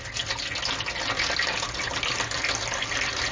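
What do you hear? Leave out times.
Used engine oil from a Cat C12 diesel's oil pan pouring in streams into a metal drain pan, the flow throttled by a drain plug held partly out.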